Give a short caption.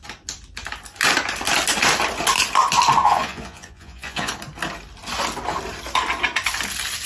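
Clear plastic toy packaging and small wrapped pieces being handled and pulled open by hand.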